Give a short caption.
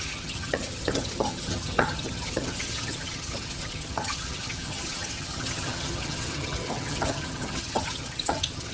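Julienned ginger frying in hot oil in a wok with a soft steady sizzle, while a wooden spatula stirs it, scraping and tapping irregularly against the pan.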